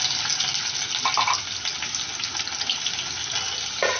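Chopped onions sizzling and crackling in hot mustard oil with garlic in an aluminium kadai, stirred with a metal spatula. A few sharp knocks of metal on the pan come about four seconds in.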